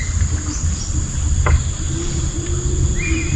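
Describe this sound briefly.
Riverside forest ambience: a steady high-pitched insect drone with scattered short bird chirps, over a low rumble.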